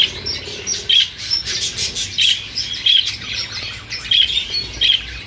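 Caged budgerigars chirping and chattering: busy high twittering with short sharp chirps standing out about once a second.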